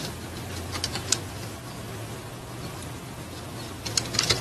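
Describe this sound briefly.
Paper being creased and handled while folding origami: scattered short, faint crinkles and taps as fingers press the folds against the table.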